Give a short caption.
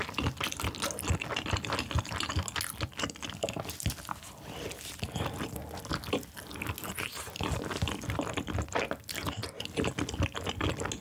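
Close-miked chewing of a whole steamed squid with its innards: wet, sticky mouth sounds, dense with small rapid clicks.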